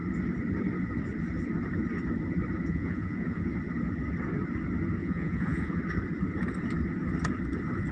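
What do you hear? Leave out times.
Steady cabin noise of a Boeing 737 taxiing, heard from a seat over the wing: the jet engines are running at low taxi power, with a low rumble under a constant high whine.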